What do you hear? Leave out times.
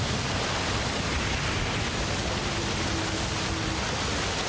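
Loud, steady rush of water gushing out of a water tanker truck, starting abruptly.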